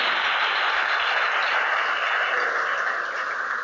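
Audience applauding, steady and dense, dying down near the end.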